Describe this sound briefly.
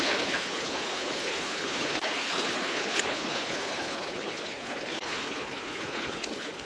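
Ocean surf washing against a rock jetty, a steady rushing with wind buffeting the microphone.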